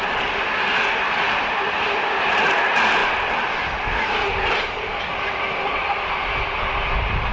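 A train running at the station: loud, steady engine and running noise.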